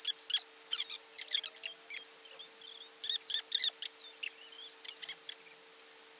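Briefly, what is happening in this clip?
Fast-forwarded audio: rapid high-pitched squeaky chirps in quick clusters over a faint steady tone.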